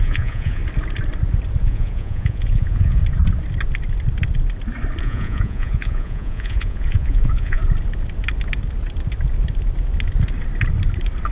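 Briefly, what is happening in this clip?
Underwater sound picked up by a submerged camera in its housing.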